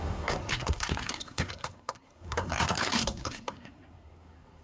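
Ceramic bowl cracking and shattering under a car tyre: a run of sharp cracks, a short pause, then a dense burst of crunching and clinking shards. The car's low engine hum runs underneath and drops away about three and a half seconds in.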